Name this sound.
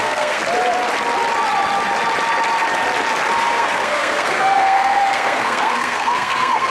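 audience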